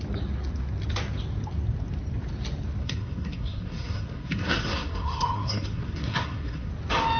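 People eating with their hands: soft chewing and crunching of fried chicken bones with scattered small clicks over a steady low hum. A short high-pitched whine near the end.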